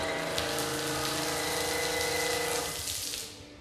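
Steady spraying hiss with a pump's whine under it from a car-gadget test rig, fading away about three seconds in.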